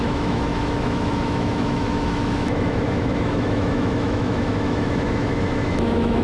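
New Holland combine harvesting wheat: engine and threshing machinery running with a loud, steady hum and a few held tones. The sound shifts abruptly about two and a half seconds in and again about six seconds in.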